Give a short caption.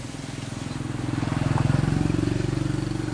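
A few sharp metallic clinks of a lug wrench and long pipe bar working a truck wheel's lug nuts.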